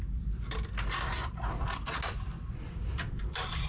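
Handling noise on an opened workstation's sheet-metal case: several sharp clicks and light metal knocks, the loudest about halfway through and again near the end, over a steady low hum.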